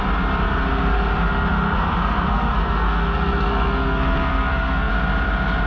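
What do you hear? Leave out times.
1968 MGB GT's four-cylinder B-series engine run hard at racing speed, loud and continuous.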